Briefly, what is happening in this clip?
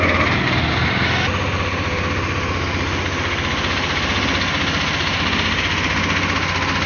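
Engine of a small fire tender running steadily to pump water, with the hiss of a hose jet spraying onto smouldering wood and ash. Voices are heard now and then over it.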